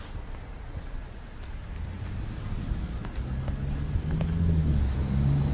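Car engine running close by, a low hum that builds from about two seconds in and grows louder through the second half.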